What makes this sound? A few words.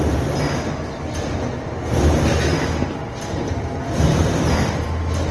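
machinery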